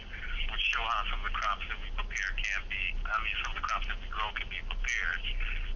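A person talking without pause, the voice thin and narrow in tone, as if heard over a telephone line.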